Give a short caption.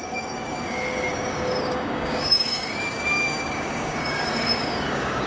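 Kurogane line freight train running past, its wheels squealing on the rails.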